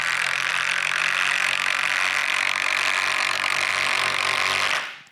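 Two Milwaukee M12 FUEL Stubby 3/8-inch impact wrenches, the new 2562-20 and its predecessor, running together on speed 3 and hammering hex-head 6-inch by 1/4-inch lag screws into lumber. The sound is loud and steady and stops about five seconds in as the lags are set.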